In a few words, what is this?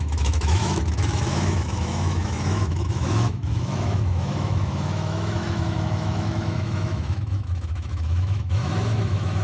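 car engine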